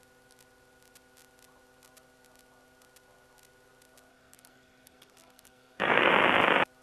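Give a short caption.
Aircraft radio and intercom feed.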